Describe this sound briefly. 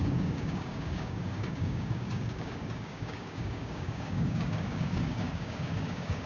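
Heavy rain falling steadily.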